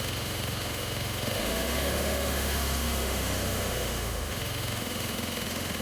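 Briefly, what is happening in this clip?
Farm tractor's diesel engine running steadily under load while it drives the trailer's hydraulic tipping ram.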